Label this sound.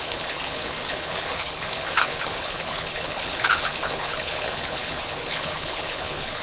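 bathwater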